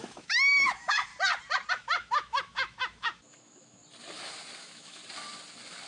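A run of about ten short, high-pitched cries, falling in pitch, from someone hit with ice water. About three and a half seconds in, a bucket of ice water pours over a person, a steady splashing rush.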